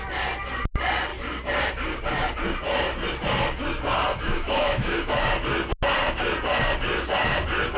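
A person blowing up a large latex balloon by mouth: quick rhythmic breaths, about two a second, drawn in and pushed into the balloon. The sound cuts out for an instant twice.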